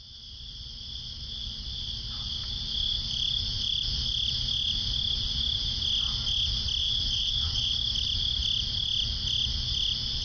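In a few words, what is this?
cricket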